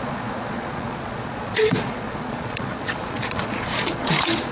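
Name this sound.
crossbow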